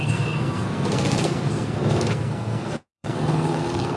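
Street traffic noise: a steady low hum of vehicle engines running. The sound cuts out completely for a moment about three seconds in.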